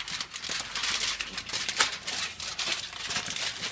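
Aluminum foil crinkling and crackling as it is folded and pressed around a ham, with a sharper crackle about halfway through.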